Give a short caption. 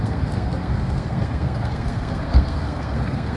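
Steady rain falling.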